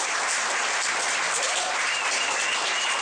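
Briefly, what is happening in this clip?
Audience applauding steadily, many hands clapping together.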